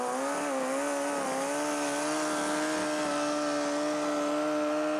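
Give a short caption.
Toyan FS-L400 four-cylinder four-stroke nitro model engine driving a moped, running at high revs with a thin, high pitch.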